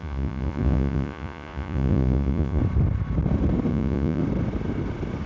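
Wind buffeting the microphone on a moving motorcycle, with road and bike noise underneath: a low, uneven rumble that grows louder about one and a half seconds in.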